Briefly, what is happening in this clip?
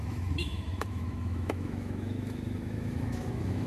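Large knife scraping the scales off a big rohu fish on a wooden block.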